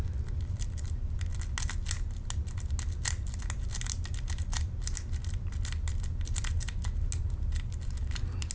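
Lock pick rocking and twisting against the pins of a pin-tumbler lock core under light tension from a tension wrench, giving a run of small, irregular metal clicks as pins set or drop back.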